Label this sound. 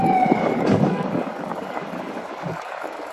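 siren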